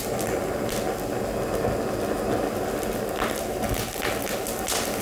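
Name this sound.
dishes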